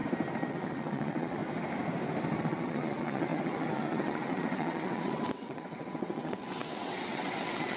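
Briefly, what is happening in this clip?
Tandem-rotor H-46 Sea Knight helicopter hovering low overhead, its twin rotors giving a steady, dense chopping beat over the turbine noise.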